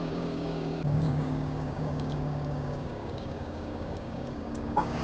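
Motorcycle engine running steadily under way, heard from on the bike, with road and wind noise. About a second in, the engine note changes abruptly.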